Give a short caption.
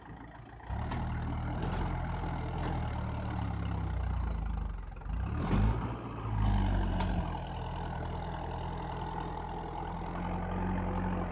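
Mahindra 575 DI tractor's four-cylinder diesel engine labouring under load as it tries to drag an overloaded trolley through sand, with wheel lift at the front.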